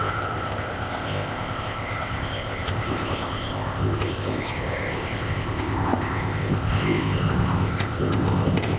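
Jeep Wrangler engine running at low revs as it crawls slowly over rock, heard from inside the cabin, with a few sharp clicks scattered through it.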